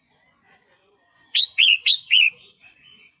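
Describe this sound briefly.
Red-whiskered bulbul calling.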